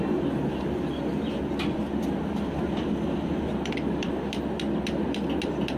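Light metallic clicks and taps of a flat steel bar levering against the shift forks and gears of a Mahindra Bolero Maxitruck gearbox, a few at first and then a quick run of about three or four a second near the end, over a steady low background hum.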